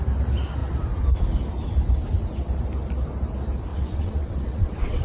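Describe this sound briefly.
Steady high-pitched chorus of insects, under a low rumble on the microphone.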